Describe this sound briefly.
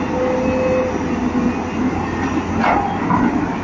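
Tata Hitachi EX210 crawler excavator working in power mode while loading a tipper truck with soil: the diesel engine runs steadily under load.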